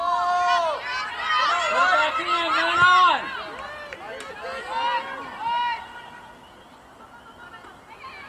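Several voices shouting and calling over one another at a soccer match, loud for about the first six seconds, then dropping to quieter background voices.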